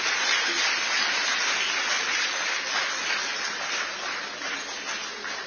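Audience applauding in a hall, the clapping slowly fading.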